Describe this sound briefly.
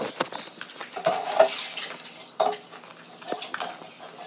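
Metal fork and cake server clinking and scraping against an aluminium baking pan as a piece of frosted cake is cut and lifted out, in many short irregular clicks and scrapes.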